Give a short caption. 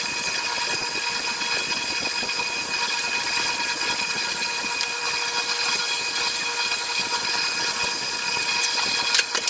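Wood lathe running steadily: a constant hum of several even tones over a rough hiss.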